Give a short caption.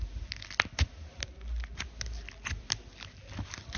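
Fingers squeezing and poking pink slime packed with foam beads.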